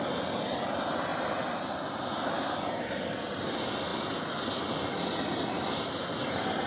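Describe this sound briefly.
Hose-fed gas blowtorch burning with a loud, steady roaring hiss as its flame singes the skin of a plucked chicken.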